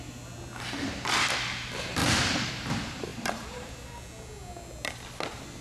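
Hockey play on a rink: a few sharp clacks of stick and puck, and bursts of scraping noise. The loudest is a sudden scrape about one and a half seconds in that fades over a second.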